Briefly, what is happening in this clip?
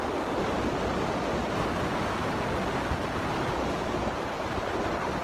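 Steady rushing background noise with no distinct events, like the hiss of a fan or air conditioning.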